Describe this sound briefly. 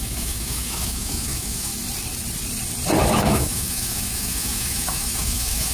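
Kohlrabi and shallots sautéing in butter in a pan, sizzling steadily, with scattered clicks of a utensil against the pan as they are stirred.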